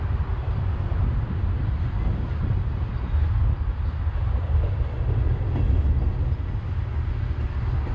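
Freight cars of a passing mixed freight train (tank cars, covered hoppers, boxcars) rolling by: a steady rumble of steel wheels on the rails.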